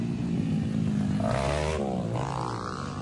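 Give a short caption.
Youth racing quads passing one after another, their small engines revving up and down so the pitch keeps rising and falling.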